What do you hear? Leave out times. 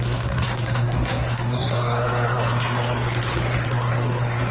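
Crinkling and clicking of a snack packet being handled and opened.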